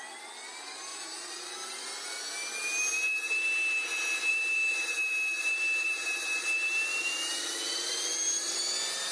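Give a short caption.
Electric RC helicopter with a five-blade Vario rotor head spooling up on a test bench.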